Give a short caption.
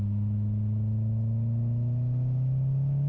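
Mitsubishi Lancer Ralliart's turbocharged four-cylinder engine droning steadily, heard from inside the cabin, its pitch slowly rising as the car pulls through a gear.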